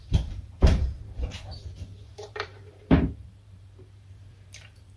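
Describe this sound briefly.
Handling sounds as a fragrance bottle and pipette are fetched: a series of about a dozen knocks and clicks of objects picked up and set down on a table.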